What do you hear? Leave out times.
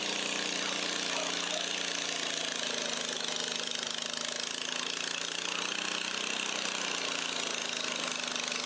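International Harvester Cub Cadet garden tractor's engine running steadily under load as it drags a weight sled in a tractor pull.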